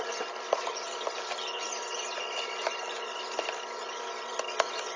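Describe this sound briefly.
Paper banknotes being handled and sorted by hand, with soft rustling and scattered crisp crackles and ticks as bills are picked from a loose pile and laid down.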